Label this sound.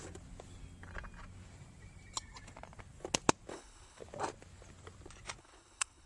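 coffee grinder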